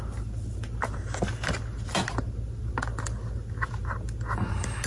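Scattered light clicks and taps of small parts and tools being handled on a workbench, one sharper knock about two seconds in, over a steady low hum.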